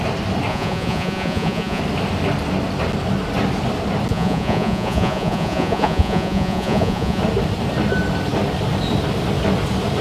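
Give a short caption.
Steady low rumble inside an underground MRT station.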